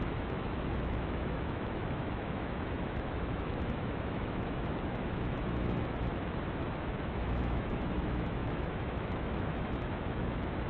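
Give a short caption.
Steady, loud hiss from the analog FPV video link's audio channel as recorded by the goggles, with a low hum underneath that swells briefly several times.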